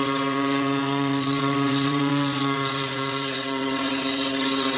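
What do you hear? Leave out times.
Blender motor spinning an abrasive grinding disc as a homemade knife sharpener, running with a steady whine while a knife blade is held against the disc, giving a gritty grinding hiss that comes and goes.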